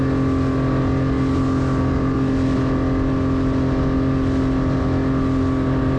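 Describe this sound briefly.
Motorboat engine running steadily at speed.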